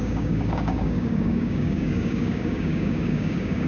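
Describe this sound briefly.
JCB 4CX backhoe loader's diesel engine running steadily under load as the backhoe arm drags its bucket through the topsoil and lifts it.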